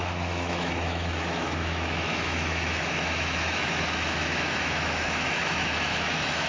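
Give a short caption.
Airbus A319-111's twin CFM56 turbofan jet engines running at taxi power as the airliner taxis and turns close by: a steady jet whine over a low rumble.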